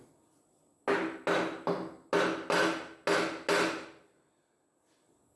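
Seven sharp knocks, about two a second, as a hammer is driven handle-first down onto a part in a cylinder of a Lister diesel engine's cast-iron block, each knock followed by a short metallic ring. A fainter knock comes just before them.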